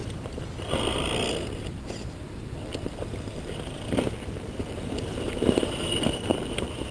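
Gmade Sawback RC scale crawler with a Holmes Hobbies 27-turn brushed motor climbing rock and snow: the motor and gears whine faintly in short bursts of throttle, with scattered clicks and scrapes from the tyres and chassis on the rock.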